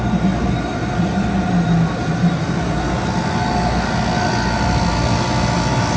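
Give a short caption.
Steady mechanical hum of a running industrial refrigeration chiller, with several held tones over a hiss.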